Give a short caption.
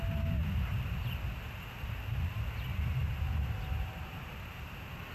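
Gusty low rumble of wind on an outdoor nest-cam microphone, rising and falling, with a few faint, short, high bird chirps.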